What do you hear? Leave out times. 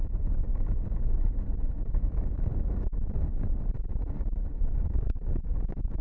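Wind buffeting the microphone at road speed, a loud, steady low rumble, over the Honda Forza 125 scooter's single-cylinder engine running at a cruise.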